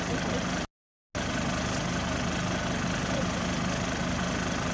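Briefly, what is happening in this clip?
An engine running steadily at idle, an even low hum.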